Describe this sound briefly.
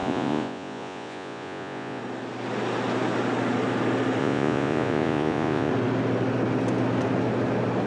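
Steady machinery noise of a busy airport apron beside parked jet airliners, a low droning hum with a few steady tones.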